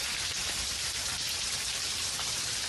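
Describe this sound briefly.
Steady rain, an even hiss with many separate drops ticking through it.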